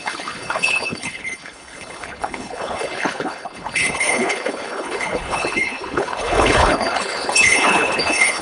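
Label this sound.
water splashing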